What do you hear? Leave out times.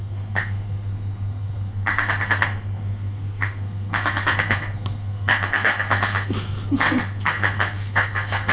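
A dog's squeaky toy squeaking over and over in quick runs of short squeaks, with pauses between runs, as a small dog tugs and bites at it.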